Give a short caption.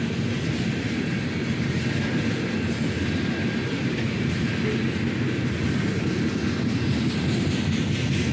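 Freight train of tank cars rolling past: a steady rumble of steel wheels on rail, with wheels clicking over the rail joints.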